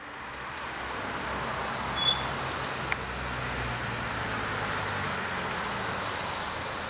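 Street traffic: a motor vehicle's engine hum over steady road noise, swelling to its loudest about halfway through and then fading, with a couple of small clicks.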